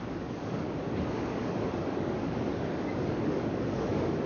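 Freight train's autorack cars rolling slowly past: a steady rumble of steel wheels on rail as the train creeps through a speed restriction.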